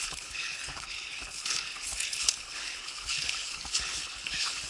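Mountain bike rolling over a dirt and gravel trail: tyre crunch with a steady hiss, and scattered clicks and knocks from the bike rattling over the rough ground.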